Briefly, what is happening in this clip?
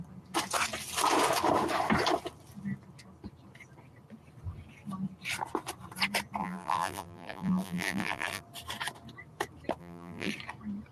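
Hands handling and opening small trading-card boxes: scattered taps and knocks of cardboard and plastic packaging, with a few longer stretches of rustling and scraping.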